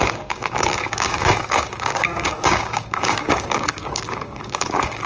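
Clear plastic Lego parts bag crinkling as it is handled and cut open with scissors: a run of irregular crackles and crinkles.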